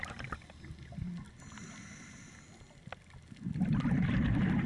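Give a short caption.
Scuba diver breathing through a regulator, heard underwater.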